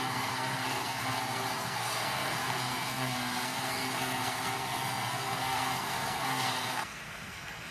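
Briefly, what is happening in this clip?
John Deere 6810 self-propelled forage harvester running at working speed while chopping grass, a loud, steady machine hum with a few strong steady tones.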